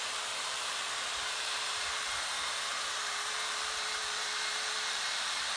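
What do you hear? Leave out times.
Corded electric hedge trimmer switching on and running steadily with a single steady whine over a hiss, its reciprocating blades cutting along the bottom of a hedge.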